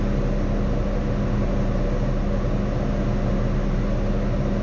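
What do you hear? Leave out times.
Diesel engine of a 20-tonne rough-terrain crane running steadily, a constant low drone heard from inside the operator's cab.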